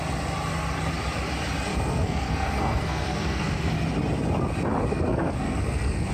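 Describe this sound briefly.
A trolley sightseeing train's diesel locomotive running as the train pulls out.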